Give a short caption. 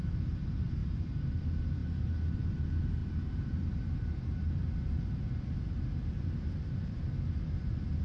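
Jet airliner cabin noise in flight.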